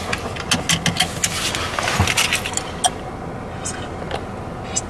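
A quick run of clicks and rattles, like small metal parts or keys being handled, for about three seconds, then a few scattered clicks, over a low steady hum of the car cabin.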